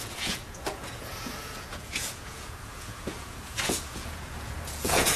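Dometic RV absorption refrigerator cabinet being rocked side to side while lying on its back, giving a handful of light knocks and creaks, the loudest near the end. The rocking works the ammonia-water solution into the cooling unit's boiler so it won't run dry at start-up.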